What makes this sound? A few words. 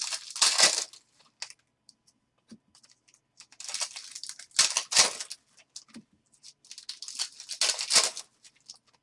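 card pack wrapper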